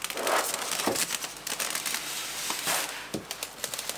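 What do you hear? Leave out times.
Cardboard packaging handled close up: boxes sliding, tapping and being opened, with irregular rustles and clicks.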